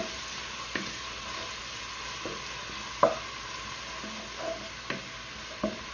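Chopped onion sizzling in hot oil in a pot, sautéing until soft, while a wooden spoon stirs it and knocks against the pot now and then; the loudest knock comes about three seconds in.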